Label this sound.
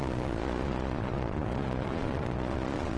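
motorcycle engine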